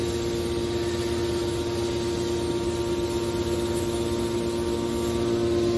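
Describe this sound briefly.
Hydraulic power unit of a metal scrap baler running.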